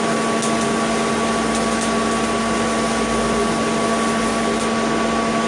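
TIG welding arc on a stainless steel tube, a steady hiss over a constant hum; the arc stops about four and a half seconds in and the hum carries on.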